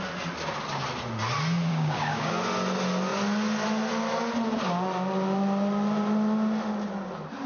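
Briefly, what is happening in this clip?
Rally cars at full effort passing one after another, among them a Honda Civic Type R and a Mitsubishi Lancer Evolution. Each engine revs hard, climbing in pitch through a gear and dropping back at every shift, over and over, with the revs falling away under braking into corners.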